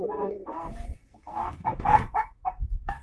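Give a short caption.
Brahma chickens clucking: a short call.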